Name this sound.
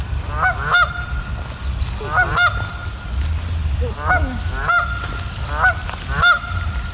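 goose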